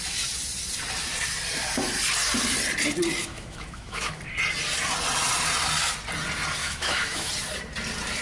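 Water from a hose rushing and splashing as the hose is pushed into a car wash pit's drain pipe, flushing the line through to the reclaim pit to clear mud and check for blockages. A short knock about one and a half seconds in.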